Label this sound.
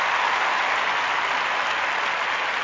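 applause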